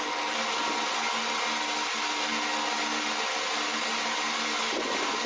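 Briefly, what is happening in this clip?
Steady machine hum over a constant hiss.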